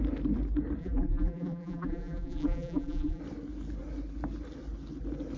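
Mountain bike riding over a gravel forest road: wind rumbling steadily on the microphone, with tyre crunch and scattered rattling clicks from the bike.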